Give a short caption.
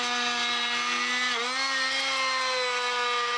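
Electric plunge router running at high speed with a steady high whine, its pitch dipping briefly several times as the spinning bit bites into the wood.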